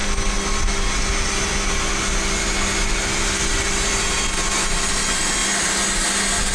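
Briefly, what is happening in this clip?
Aircraft ramp noise.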